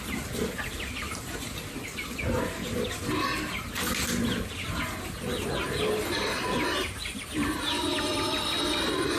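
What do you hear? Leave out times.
A group of pigs feeding together at a trough, grunting and chewing, with a few sharp knocks.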